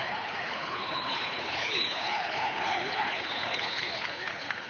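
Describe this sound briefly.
Basketballs bouncing on a hardwood court in a large echoing hall, with short high sneaker squeaks now and then over a steady babble of players' and spectators' voices.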